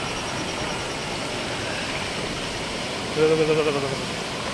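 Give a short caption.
Steady rush of river water spilling over a low weir into a pool.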